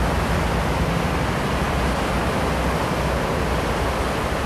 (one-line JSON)
{"title": "Japonia - Kamakura Seaside", "date": "2015-01-13 20:03:00", "description": "Seaside at Kamakura. Windsurfers, children playing. Recorded with Zoom H2n.", "latitude": "35.31", "longitude": "139.54", "altitude": "5", "timezone": "Asia/Tokyo"}